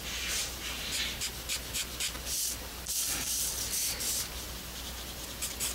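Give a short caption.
Pencil sketching on paper: quiet, scratchy strokes in clusters and quick runs of short strokes.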